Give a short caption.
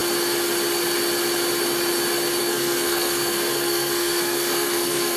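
Steady running of an electric motor: an even whooshing noise with a constant hum and a faint high whine, unchanging in pitch or level.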